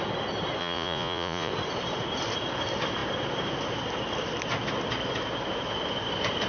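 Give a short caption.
English Electric Class 40 diesel locomotive approaching in the distance.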